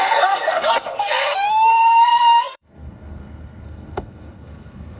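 A man laughing hard in high-pitched, wavering peals, cut off abruptly about halfway through. After it comes a quieter low steady rumble with a single sharp click.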